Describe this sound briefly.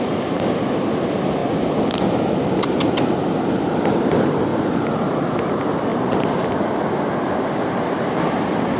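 Ocean surf breaking and washing up a sandy beach: a steady rushing noise.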